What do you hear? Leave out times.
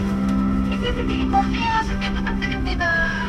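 People talking close by on a busy city sidewalk, over steady street noise.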